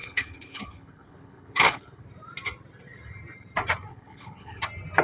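A loose glass pane clicking and knocking against an iron window frame as it is pushed into place by hand: several sharp ticks, the loudest a little under two seconds in.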